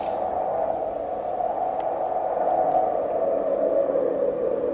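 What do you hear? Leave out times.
A sustained droning hum from a film soundtrack, slowly sliding up and down in pitch and swelling and easing in loudness, with a few faint clicks.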